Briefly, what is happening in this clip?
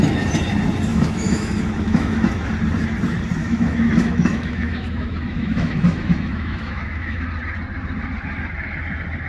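Amtrak Amfleet passenger cars rolling past, a steady low rumble of wheels on rail with repeated clicks over the rail joints.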